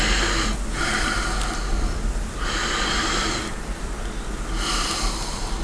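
A man breathing audibly through his nose, about four long breaths, over a faint steady low hum.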